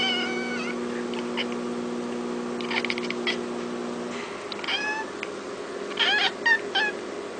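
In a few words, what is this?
cat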